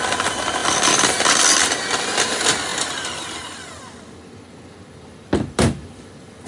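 KitchenAid electric hand mixer running, its beaters whipping thick tallow balm in a glass measuring cup; about three seconds in it is switched off and the motor winds down with a falling whine. Near the end come two sharp knocks as the mixer is laid down on the steel worktop.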